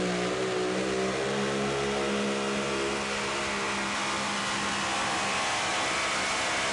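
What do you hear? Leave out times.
Super modified 4WD pulling truck's engine at full throttle under load on a pull.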